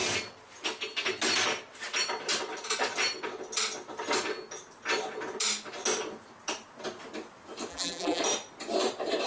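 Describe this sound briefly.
Irregular sharp knocks and metallic clanks, some ringing briefly, as steel sash clamps are adjusted and tightened across a large glued-up panel of scaffold boards that is trying to cup.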